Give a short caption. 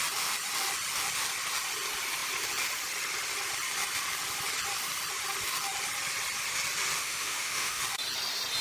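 Handheld electric angle grinder with a sanding attachment running steadily against wood, a constant hissing whir of abrasive on the surface of a wooden vase.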